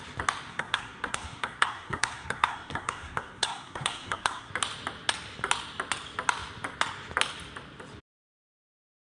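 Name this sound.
table tennis ball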